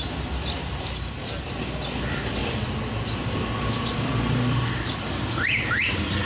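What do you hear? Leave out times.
Low rumble of road traffic that swells a couple of times.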